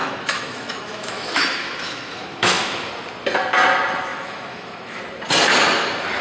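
Gym weights clanking: about nine sharp metal clanks at uneven intervals of one to two seconds, each with a short ring after it.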